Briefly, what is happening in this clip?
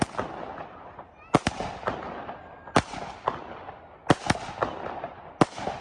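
Fireworks exploding in quick succession.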